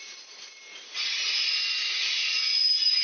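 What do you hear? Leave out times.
Container flatcars of a 23-car freight train rolling past: a continuous rumble and clatter of steel wheels on the rails.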